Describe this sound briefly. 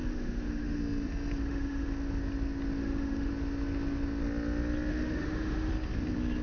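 Kawasaki Ninja 400 parallel-twin engine running at a steady cruise, heard from the rider's helmet with low wind rumble on the microphone.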